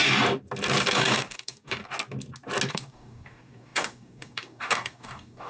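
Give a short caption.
Small magnetic balls rubbing, rolling and clicking against one another as hands push and shape them.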